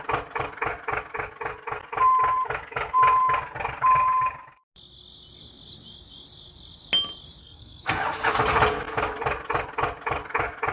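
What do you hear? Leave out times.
Tractor engine running with an even, steady chug.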